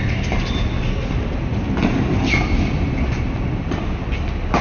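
Badminton rally: sharp racket strikes on the shuttlecock and brief high squeaks of shoes on the court, one strike near the end among the loudest. A steady low rumble of the hall runs underneath.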